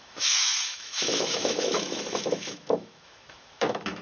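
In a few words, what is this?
bullets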